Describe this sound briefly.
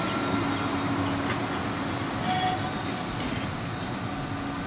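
Gold Coast G:link light-rail tram (Bombardier Flexity 2) running along its track, its rolling noise growing louder as it draws near and passes close by, with a steady high-pitched whine held over it.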